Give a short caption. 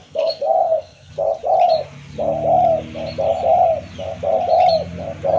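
Spotted dove (tekukur) cooing over and over in short phrases of a few coos each, with barely a break between phrases. Faint high chirps sound behind it.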